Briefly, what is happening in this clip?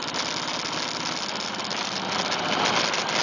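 Motorcycle engines running at low road speed, the revs rising and falling a few times, under a steady rush of noise.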